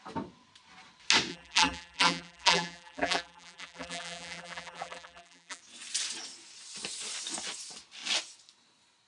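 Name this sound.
hammer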